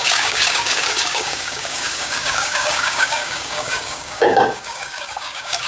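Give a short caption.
Milk pouring into a pot of hot butter-and-flour roux while a whisk stirs it steadily, a running liquid swish.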